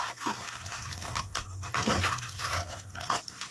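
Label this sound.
rooster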